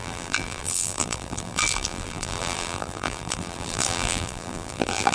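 Crown cap being pried off a glass beer bottle: a series of sharp metal-on-glass clinks and taps, two of them ringing briefly, with a short hiss about half a second in.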